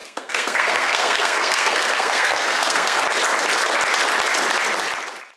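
Audience applauding: a few first claps that swell within about half a second into steady applause, which cuts off suddenly near the end.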